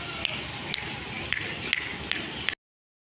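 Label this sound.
clicks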